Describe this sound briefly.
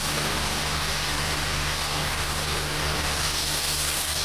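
Water spraying from a hose watering wand's shower nozzle onto trays of microgreens: a steady hiss of falling water. Under it runs a low mechanical hum that drops off in steps.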